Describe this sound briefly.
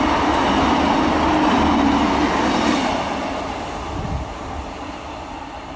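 Class 150 Sprinter diesel multiple unit passing through.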